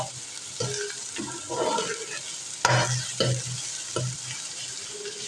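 Chopped onions sizzling in hot mustard oil in an aluminium kadhai as they are sautéed. A steel ladle stirs them, scraping and knocking against the pan several times, with the sharpest knock about three seconds in.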